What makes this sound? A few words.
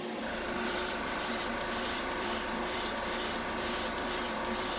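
airbrush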